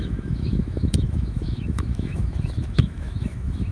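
Four sharp thuds about a second apart: a soccer ball being kicked between players on grass. Under them, a low rumble of wind on the microphone.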